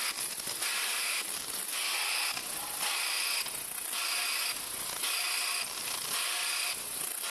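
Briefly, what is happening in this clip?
Ultrasonic vibrating sieve running.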